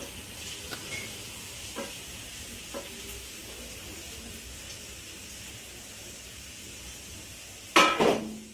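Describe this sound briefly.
Hot oil sizzling in a steel kadhai on a gas stove.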